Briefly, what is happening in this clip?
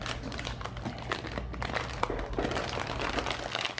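Foil blind-bag packet crinkling and crackling as hands handle it and work at opening it.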